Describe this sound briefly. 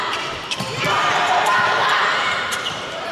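Indoor volleyball rally: a few sharp smacks of the ball being played over crowd noise in a large hall.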